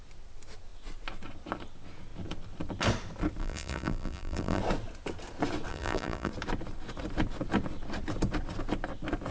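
Hands working a bolt and large washer through plastic boot trim and threading it into its clip. Irregular small clicks, knocks and rustles, with one sharp click about two and a half seconds in.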